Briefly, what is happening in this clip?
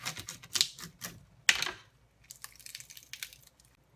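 Whole dried pollack (hwangtae) being broken and torn apart by hand, its dry, brittle flesh and skin crackling and tearing in irregular bursts.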